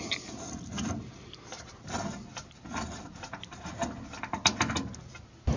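Irregular small metallic clicks and scrapes of a wrench loosening the nut on a whole-house humidifier's water-line fitting.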